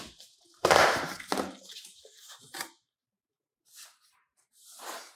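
Cardboard shipping box being opened and unpacked: flaps and a packing sheet scraping and rustling in a few short bursts, the loudest about half a second in.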